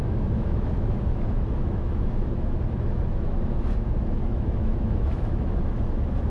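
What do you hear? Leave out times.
Steady low road and engine drone heard from inside a large vehicle's cab cruising at highway speed, with a few brief faint ticks.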